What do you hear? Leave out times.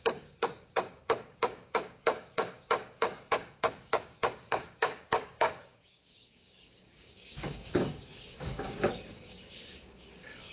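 Hammer driving nails into wooden stair formwork boards.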